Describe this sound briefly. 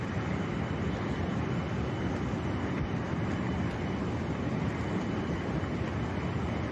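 Water rushing steadily over and through the slats of a bamboo fish trap, an even, unbroken rush.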